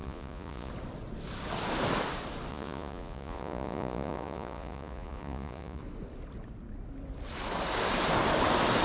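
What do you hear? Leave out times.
Sea waves washing onto a beach, swelling and fading in slow surges.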